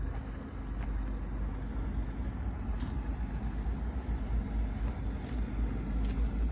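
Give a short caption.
Citroën Jumper's 2.0 BlueHDi four-cylinder turbodiesel idling steadily.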